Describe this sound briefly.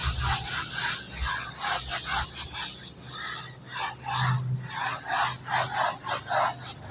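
Whiteboard duster wiping marker ink off a whiteboard in quick, repeated rubbing strokes, faint.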